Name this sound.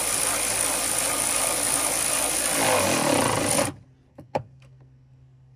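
power tool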